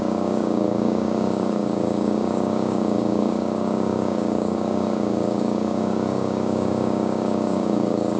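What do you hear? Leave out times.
An engine running steadily.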